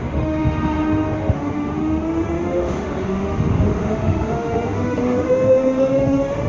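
Two Queensland Rail diesel-electric locomotives, 2490H and 2413, approaching at the head of a loaded ballast train: a steady low engine rumble with a whine of several tones that slowly rises in pitch.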